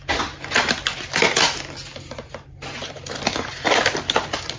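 Clear plastic toy packaging crinkling and crackling as it is gripped and pulled at, in irregular sharp crackles, the loudest at about one and a half seconds in and near four seconds.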